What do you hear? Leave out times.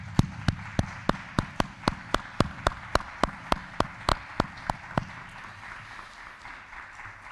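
Audience applause.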